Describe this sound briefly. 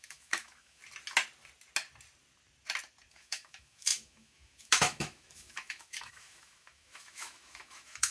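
Scattered clicks and knocks of the A&Y AY-3M airsoft rifle's body and parts being handled and worked with a screwdriver during reassembly.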